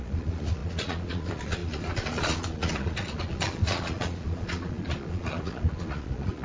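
A dog moving about and eating, making scattered light clicks and clinks, with its metal chain collar jingling. A steady low hum runs underneath.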